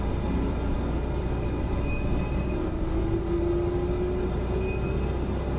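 1995 New Flyer D40LF diesel transit bus under way, heard from on board: a steady engine and road rumble, with a whine that slowly rises in pitch from about two and a half seconds in.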